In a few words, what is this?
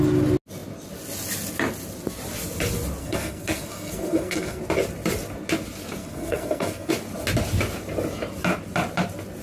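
microwave oven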